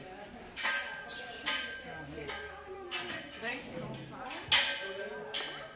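A series of sharp metallic clinks, about six, roughly one a second, each ringing briefly, the loudest a little before the end, with soft voices underneath.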